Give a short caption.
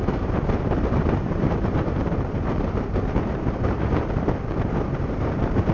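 Motorcycle riding at highway speed: steady wind rush buffeting the microphone over the running noise of the bike and road.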